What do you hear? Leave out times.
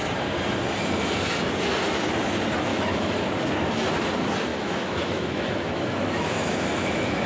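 Freight train cars, boxcars and covered hoppers, rolling past at speed, with a steady rumble and scattered clunks of steel wheels over the rail joints.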